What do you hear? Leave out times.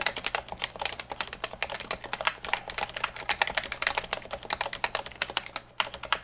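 Typing test on an HHKB Topre keyboard rebuilt in a Heavy Grail aftermarket housing with a machined switch plate, its Topre switches modded to take MX keycaps.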